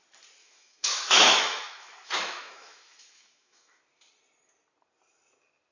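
A hinged interior closet door being handled: three sharp knocks and bangs within about a second and a half, the second the loudest, each dying away quickly.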